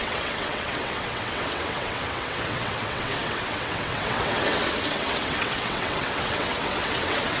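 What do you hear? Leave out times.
Heavy thunderstorm rain pouring steadily onto pavement, roofs and cars.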